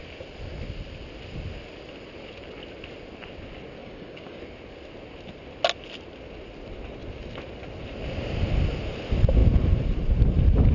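Wind rushing over the microphone of a camera on a mountain bike, along with the rumble of the tyres on dirt singletrack. A single sharp click comes about halfway through. About eight seconds in, the wind buffeting grows much louder and lower.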